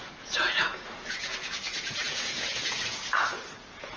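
Two short, sharp breaths, one about half a second in and a stronger one near the end, with a soft hiss between them. They are the masseuse's quick forceful breaths as her hands sweep fast around the boy's head during a head massage.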